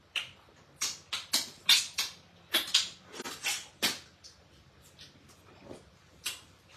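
Mouth noises of people eating stew with their hands: a quick, irregular run of short smacks, slurps and finger-sucking sounds, busiest in the first half, then sparser.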